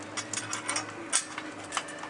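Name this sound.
hand tools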